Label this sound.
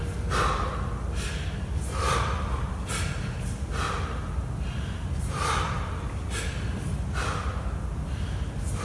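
breathing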